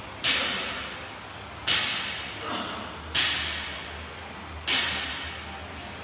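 Four sharp thuds, one about every one and a half seconds, each followed by a short echo in the gym hall, over a steady low hum.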